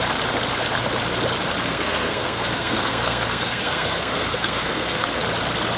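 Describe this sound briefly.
Shallow stream running over rocks: a steady rush and gurgle of flowing water.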